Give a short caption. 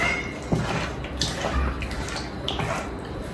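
Water running and splashing, with scattered light clicks and clinks.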